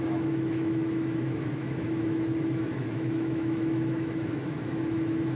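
Steady hum of a kitchen fan with a constant drone, over loofah and egg simmering in their own water under the glass lid of a wok.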